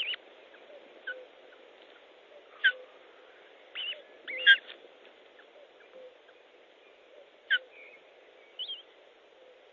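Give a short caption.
Osprey nest calls.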